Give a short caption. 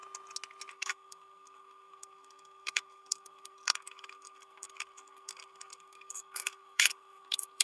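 Scattered light clicks and taps of a mini amplifier's case being taken apart by hand: an Allen key working the case screws, screws set down on the desk, and the circuit board handled out of the metal case.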